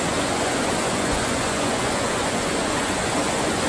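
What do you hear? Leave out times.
Fast river water rushing steadily over rapids.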